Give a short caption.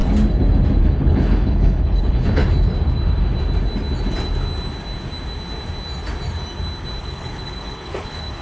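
Rail-guided lift car of the Ascensore Castello d'Albertis-Montegalletto running along its track in a tunnel.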